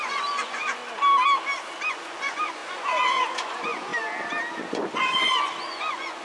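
A flock of birds calling, many short arched honk-like calls overlapping throughout, over a steady low hum.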